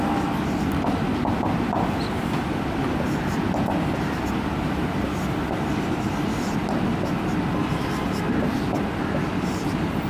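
Marker writing on a whiteboard: short sharp taps and strokes of the tip against the board, a cluster of them about a second in and scattered single ticks after, over a steady low room hum.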